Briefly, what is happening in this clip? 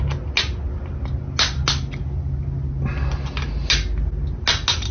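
Click-type torque wrench clicking over as each cam cover screw reaches its set torque of 120 inch-pounds.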